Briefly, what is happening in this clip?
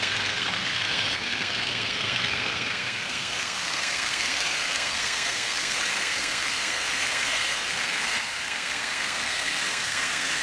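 Several battery-powered toy trains running at once on plastic track: a steady whirr of small electric motors and rolling wheels.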